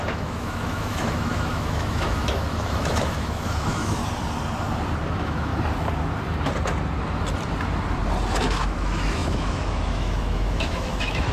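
A heavy vehicle's engine running close by, a steady low rumble, with several sharp clanks of scrap metal and plastic being handled.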